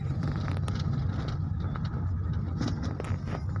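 A car driving on a snow-covered road, heard from inside the cabin: a steady low rumble of the engine and tyres, with a few faint clicks.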